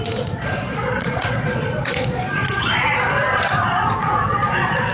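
Fresh banana leaf crackling and rustling as it is folded into a cone and wrapped around a ball of dough, with a handful of sharp, crisp crackles.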